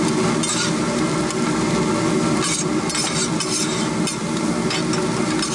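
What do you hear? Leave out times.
A big batch of pork fried rice being stir-fried: a metal spatula scrapes and clanks against the pan over a steady sizzle.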